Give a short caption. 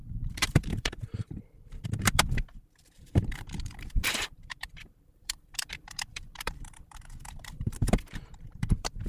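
Irregular clicks, taps and clatter of small hard plastic parts being handled, typical of working on a game controller at the bench.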